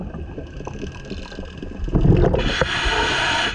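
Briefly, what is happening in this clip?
Scuba diver breathing through a regulator underwater.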